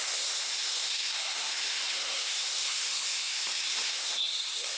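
Steady loud hiss over the court. A few faint thuds from the ball and players' feet come between about three and four seconds in, then a brief high squeak.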